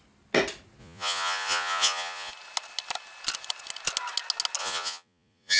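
Small wooden pieces clicking and knocking as they are set down on a workbench, a quick irregular clatter lasting about four seconds. It opens with a single loud knock about half a second in and ends with a short, loud swishing sweep near the end.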